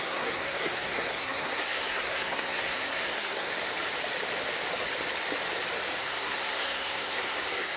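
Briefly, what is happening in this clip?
Shallow forest stream running over rocks: a steady, even rush and trickle of water.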